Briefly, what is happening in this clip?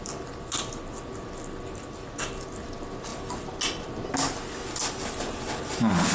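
Close-up sounds of a person chewing fried shrimp.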